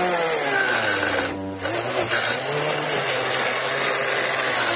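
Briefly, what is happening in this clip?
Champion 241 two-stroke chainsaw under load, cutting through a stack of slab wood, its engine pitch sagging and rising as the chain bites.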